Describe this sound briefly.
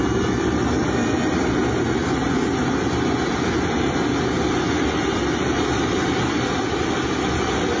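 Homemade jet engine running self-sustaining on a test stand.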